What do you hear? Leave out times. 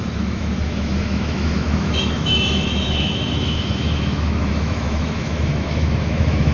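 Outdoor fountain starting up.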